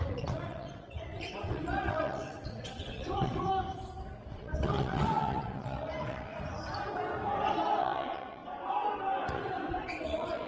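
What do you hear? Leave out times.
Indoor futsal game: players shouting to each other while the ball is kicked and bounces on the hardwood court, all echoing in a large sports hall.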